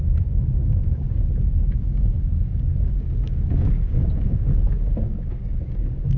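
Wind buffeting the microphone: a low, rumbling roar that swells and eases with the gusts.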